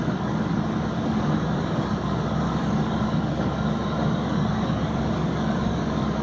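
Combine harvester running while it cuts the standing crop: a steady, unbroken engine and machinery noise.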